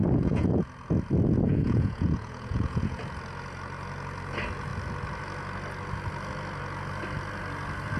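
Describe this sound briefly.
Kubota M6040 SU tractor's four-cylinder diesel engine running steadily under load while pulling a disc plough through a dry rice field. Several loud low rumbling buffets of wind on the microphone break in over the engine sound.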